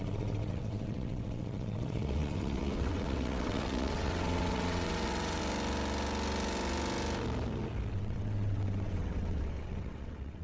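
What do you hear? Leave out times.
Chevy 454 big-block V8 heard from inside the cab through true 3-inch dual exhaust with knockoff Flowmaster mufflers and headers. It cruises.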